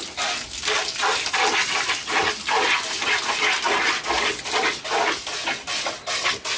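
Hand-milking a cow: streams of milk squirting from the teats into a metal pail that already holds foamy milk, in a steady rhythm of about three squirts a second.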